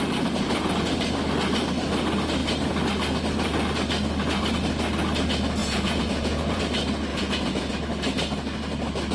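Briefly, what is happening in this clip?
A broad-gauge passenger train's coaches roll past on the track, with wheels clicking over the rail joints under a steady low rumble.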